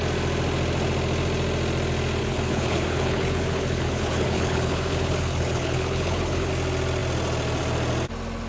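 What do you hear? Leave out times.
Kioti compact tractor's diesel engine running steadily with its front loader raised under load.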